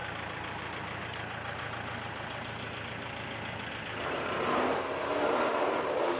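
Kubota L4508 tractor's diesel engine idling steadily, getting louder and rougher from about four and a half seconds in.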